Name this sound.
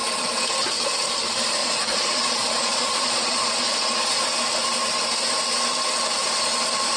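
water tap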